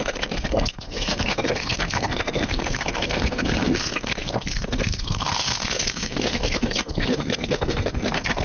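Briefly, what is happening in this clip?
A person eating close to the microphone: continuous crunching and chewing, a dense run of small crackles, louder in a few stretches.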